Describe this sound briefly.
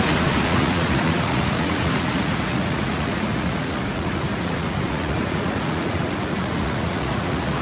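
Ocean surf washing and foaming over rocks, a steady rushing hiss of white water.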